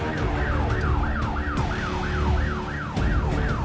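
Fire-brigade ambulance siren sounding a fast repeating wail, each sweep falling in pitch, about three a second, over a low rumble of traffic.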